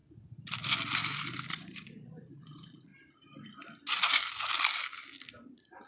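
Crushed brick chips crunching and rattling as a hand scoops them from a plastic bowl and presses them into a small terracotta pot, levelling a bonsai's top layer of fine substrate. Two gritty bursts about a second long, near the start and about four seconds in, with a brief one near the end.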